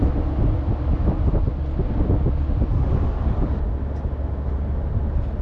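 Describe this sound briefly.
A car engine running with a steady low rumble, wind buffeting the microphone, and a few light clicks in the latter part.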